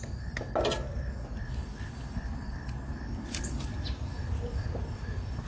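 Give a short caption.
Scattered small clicks and taps from gloved hands fitting quick-connect terminals onto an HVAC start capacitor.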